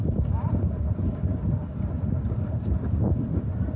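Bicycle riding along a paved path: wind buffeting the microphone makes a low rumble, with scattered knocks and rattles from the bike.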